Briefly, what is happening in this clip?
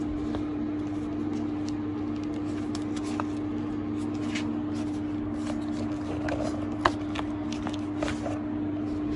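Wires of a bundled wiring harness and its heat-shrink sleeve being handled, giving light rustles and small clicks.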